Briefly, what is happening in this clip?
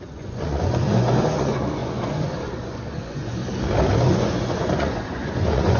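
Go-kart motor running on the track, its pitch climbing again and again as the kart speeds up between the corners.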